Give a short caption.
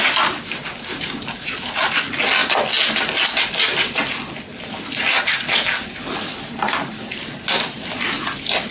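Hands rubbing and squeezing a wet, shampoo-lathered cat's fur, making irregular wet squishing and rubbing strokes in bursts.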